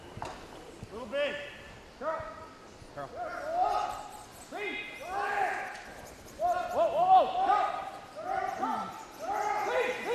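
Curlers shouting short sweeping calls down the ice, a few at first and then many in quick succession in the second half, over the scrubbing of brooms sweeping a travelling curling stone.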